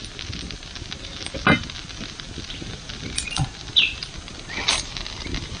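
A wooden spatula knocking and scraping in an iron pan of fried rice, with one sharp clank about one and a half seconds in and a few lighter knocks later. A few short chirps come near the end.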